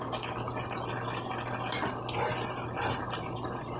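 Pot of brown stew chicken simmering on a stovetop, with soft bubbling and a few wet pops over a steady low hum.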